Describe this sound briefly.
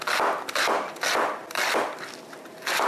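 Chef's knife slicing a leek into rings on a plastic cutting board.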